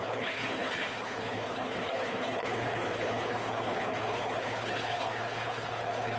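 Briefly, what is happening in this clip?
Wheeled feller buncher's diesel engine running steadily under load, a deep, even drone, as the machine works into a bamboo stand.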